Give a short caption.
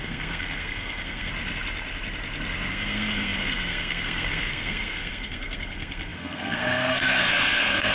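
Side-by-side UTV and quad ATV engines running steadily, the revs rising and falling now and then.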